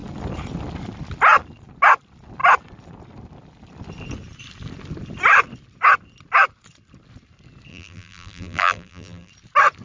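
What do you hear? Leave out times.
Trainee search dog barking at a found casualty, the bark alert that marks the find: about ten sharp barks, mostly in quick runs of three.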